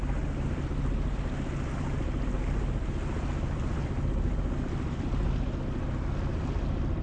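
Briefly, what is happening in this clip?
C&C 30 sailboat's inboard engine running steadily under power in a flat calm, a constant low drone, with water rushing along the hull and wind buffeting the microphone.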